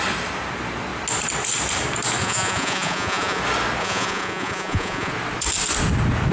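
Metal clinking and rattling as a brush cutter's two-piece handlebar clamp and its bolts are fitted around the aluminium shaft. A run of sharp clicks comes about a second in, and another near the end is followed by low knocks.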